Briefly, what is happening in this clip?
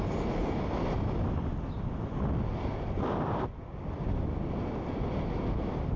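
Wind buffeting a body-worn action camera's microphone while riding a bicycle down a city street.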